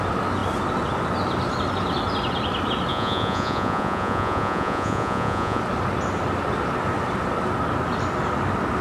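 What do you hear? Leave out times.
Steady outdoor dawn ambience: a continuous hum and hiss of distant traffic with an even, unbroken drone.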